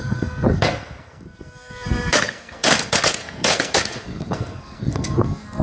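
Shotguns firing a rapid volley at an airborne target: about eight sharp shots from several guns, bunched between about a half and four seconds in, followed by a couple of fainter shots.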